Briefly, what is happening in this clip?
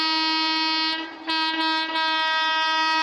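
WAP5 electric locomotive's horn blowing one long, loud, steady note as the train approaches, held almost without pause apart from a few brief breaks.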